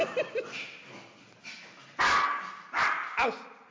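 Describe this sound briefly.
Two small dogs playing rough.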